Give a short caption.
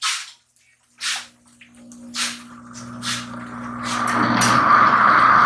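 Red enchilada sauce hitting a hot skillet of browned ground beef and sizzling steadily over a low hum, after a few light knocks from handling the opened can.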